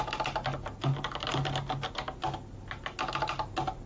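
Typing on a computer keyboard: a quick run of keystrokes entering a terminal command, stopping just before the end.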